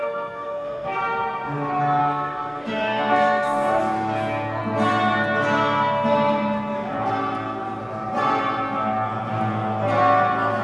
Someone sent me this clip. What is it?
Soundscapes > Urban
20251024 MetroEspanya Guitar Humans Nice
Guitar, Humans, Nice